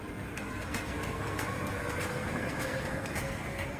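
Alpenexpress Enzian roller coaster train rolling along its steel track: a steady rumble of wheels, with a string of sharp clicks and a faint whine that rises slowly in pitch.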